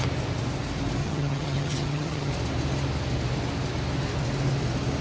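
Stick welder idling with a steady low electrical hum, the arc not yet struck, with a couple of short clicks near the start and about two seconds in.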